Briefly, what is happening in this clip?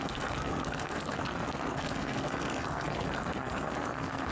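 A pot of green beans, potatoes and ham hock boiling steadily.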